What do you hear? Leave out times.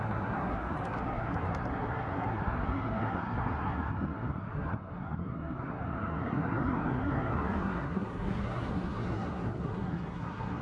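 Steady road traffic noise.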